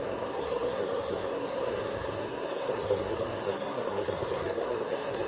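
Steady hiss of an amateur radio transceiver's receiver, with a faint low hum under it, while the operator listens for a reply between calls. Two short clicks come right at the start.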